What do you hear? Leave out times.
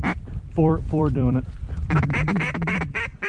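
Duck calls blown by hunters.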